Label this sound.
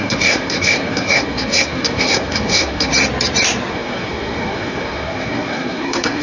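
metal scraping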